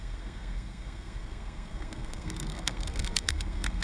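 Tarot deck being riffle-shuffled. After a quiet pause, a quick run of soft card clicks begins about halfway through as the two halves riffle together.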